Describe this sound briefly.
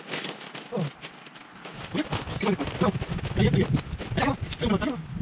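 Nylon tent fabric and a plastic tarp rustling and crinkling as a dome tent is unfolded and raised, with men's voices talking indistinctly.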